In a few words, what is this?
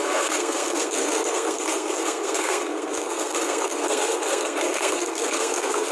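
plastic bag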